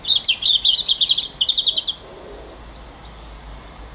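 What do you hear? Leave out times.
A small bird singing faintly.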